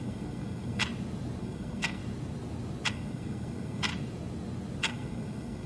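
Clock ticking faintly and steadily, one tick a second, over low room tone.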